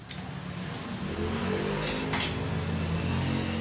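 A motor vehicle's engine driving past on an adjoining road, a low steady hum that swells over the first second or two and then holds. Cutlery clinks once on a plastic plate about two seconds in.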